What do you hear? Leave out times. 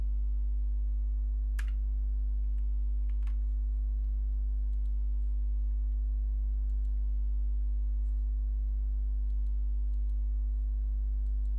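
Computer keyboard keystrokes.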